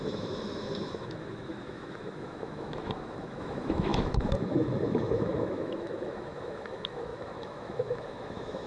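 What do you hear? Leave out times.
Scuba regulator exhaust bubbles heard underwater.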